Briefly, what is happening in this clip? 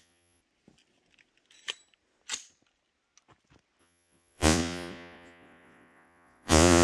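Fully automatic AR-15 pistol firing: one shot.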